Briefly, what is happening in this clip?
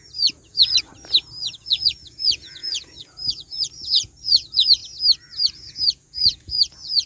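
Baby chicks peeping.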